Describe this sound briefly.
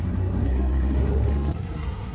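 Riding inside a moving auto-rickshaw.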